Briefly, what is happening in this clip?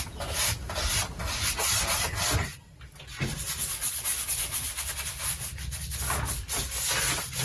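Charcoal and hands scratching and rubbing over a large sheet of paper in quick repeated strokes.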